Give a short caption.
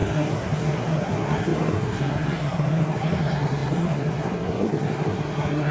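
A pack of Ministox stock cars racing around the oval, their small engines revving up and down as they go through the bends and along the straights.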